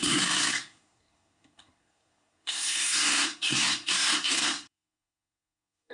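Cordless drill running in short bursts with its bit in a 3D printed plastic housing: one burst of about a second, a pause, then a run of several quick bursts.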